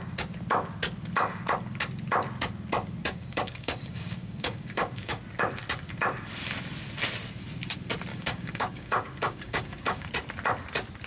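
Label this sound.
knife chopping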